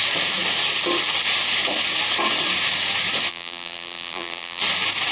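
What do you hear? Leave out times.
Chopped green chillies and ginger sizzling steadily in hot oil in a kadhai over a low gas flame, stirred with a slotted spatula, with a few soft scrapes of the spatula against the pan.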